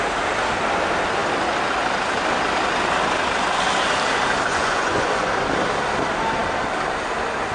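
Street traffic: a van drives past close by, its engine and tyre noise a steady haze that swells slightly around the middle.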